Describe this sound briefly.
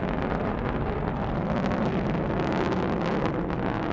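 Delta rocket's main engine and strap-on solid rocket boosters firing during liftoff and ascent.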